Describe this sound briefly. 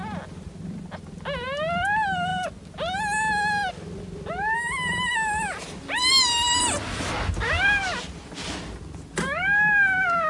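A cat meowing repeatedly.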